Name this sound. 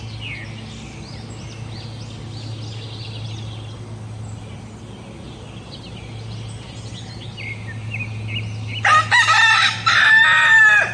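rooster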